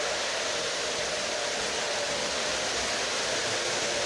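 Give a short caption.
O-gauge model freight train, pulled by an MTH RailKing Alco C628, rolling past on K-Line tubular track: a steady rolling noise of metal wheels on the steel rails with a steady hum.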